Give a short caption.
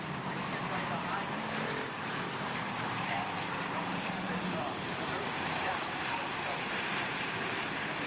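A field of Pure Stock race cars running around a short oval, their engines blending into a steady drone, with people's voices over it.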